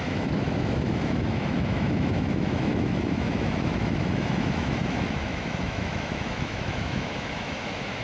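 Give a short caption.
The Severn Bore tidal wave surging upriver: a steady rush of breaking, churning water.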